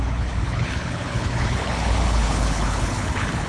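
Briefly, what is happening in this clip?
A car drives past close by, its engine rumble and tyre noise growing louder as it nears.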